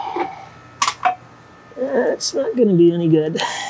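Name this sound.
hand tools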